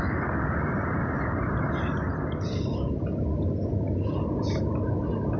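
Wind buffeting the camera microphone on a kayak at sea, a steady low rumble that turns duller about halfway through, with a few faint small splashes of water lapping at the hull.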